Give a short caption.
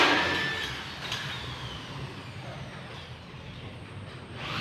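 Thin galvanized iron sheet being worked by hand: the sheet flexes and warbles.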